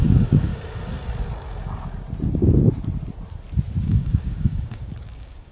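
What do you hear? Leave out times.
An Audi quattro's engine running as the car pushes through deep snow.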